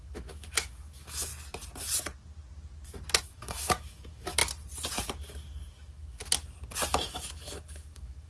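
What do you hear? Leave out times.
Tarot cards being handled and slid one by one from hand to hand.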